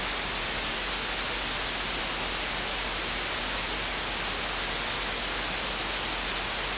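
Steady hiss with a low hum underneath and no distinct events: background noise of the room and recording, with nothing else heard.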